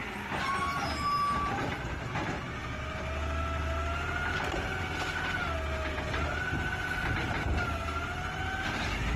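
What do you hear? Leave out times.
Peterbilt 320 CNG garbage truck with a Dadee Scorpion automated side loader at work. The engine and hydraulics make a whine that rises and falls again and again over a low rumble, with several sharp bangs along the way.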